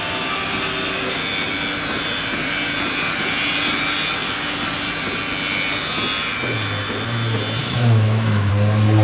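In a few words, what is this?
scraping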